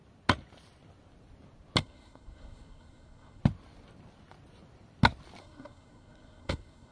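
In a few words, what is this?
strikes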